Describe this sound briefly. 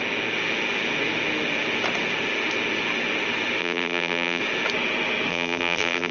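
Steady running noise of a train in motion, heard from the driver's cab, with a constant high hum over it and a few faint clicks.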